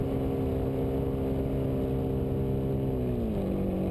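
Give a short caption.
Fuel-burning engine and spinning propeller of a Spacewalker radio-control model plane at high throttle through takeoff and climb-out, heard from a camera mounted right on its cowl.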